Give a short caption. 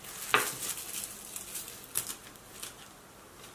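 Dry, crusty Hoya curtisii leaves and stems rustling and crinkling as hands sort through the pot, with scattered small clicks.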